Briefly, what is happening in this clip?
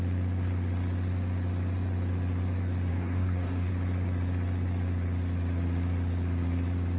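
Zetor Crystal 16145 tractor's six-cylinder turbo-diesel engine running at steady revs while the tractor drives along, a loud, even low drone that does not change pitch.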